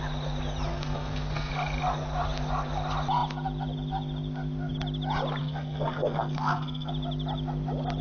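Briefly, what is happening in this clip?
Night-time bush ambience.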